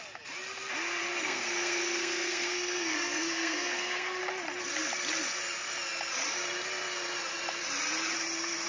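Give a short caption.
Remote-control toy excavator's electric motors whining steadily as the arm and bucket work, the pitch dipping briefly each time a motor starts or takes load.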